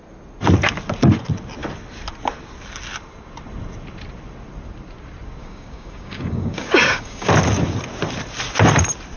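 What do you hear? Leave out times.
Car door opened and a bag handled at the car.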